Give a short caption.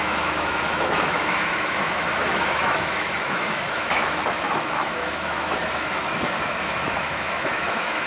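Steam train's passenger coaches rolling along the rails, with scattered wheel clicks and knocks over the rail joints. The sound slowly fades as the train pulls away.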